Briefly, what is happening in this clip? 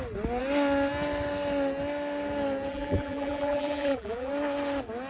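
Snowmobile engine revving in repeated throttle bursts, its pitch climbing and dropping with each blip as the sled churns in deep snow on a steep slope.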